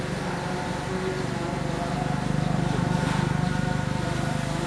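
A steady mechanical hum of a running motor or engine, a little louder from about two seconds in.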